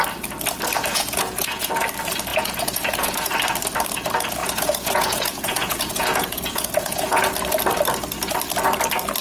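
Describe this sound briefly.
Wire whisk beating a thick flour-and-milk batter in a glass bowl: a steady run of quick clicks and scrapes as the wires strike the bowl's sides.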